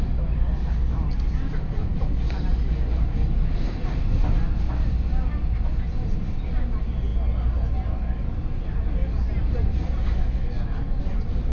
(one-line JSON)
{"title": "Tanzi, Taichung - Local Train", "date": "2013-10-08 10:48:00", "description": "Taichung Line, from Fengyuan Station to Taiyuan Station, Zoom H4n + Soundman OKM II", "latitude": "24.22", "longitude": "120.71", "altitude": "183", "timezone": "Asia/Taipei"}